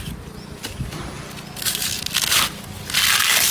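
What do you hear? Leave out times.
Dry coconut husk being ripped off by hand on an upright iron bar (palugu) fixed in the ground: repeated rasping tears of coconut fibre, one after another.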